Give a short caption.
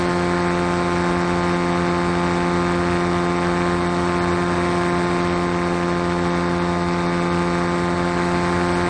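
Motor and propeller of a BlueWing RC flying wing running at a steady pitch, heard from a camera mounted on the wing.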